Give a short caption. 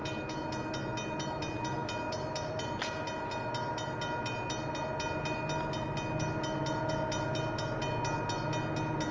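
Railroad grade-crossing warning bell ringing rapidly and steadily, over a low rumble that slowly grows louder as a Bessemer and Lake Erie diesel train approaches the crossing.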